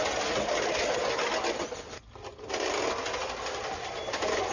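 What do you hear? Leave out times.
Homemade 4x4 RC car's brushless electric motor and drivetrain whirring as the car drives, with its tyres rolling over rough concrete and dirt.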